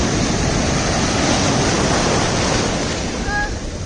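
Sea waves breaking and surf washing in close to the microphone: a loud, steady rush of water that eases off near the end.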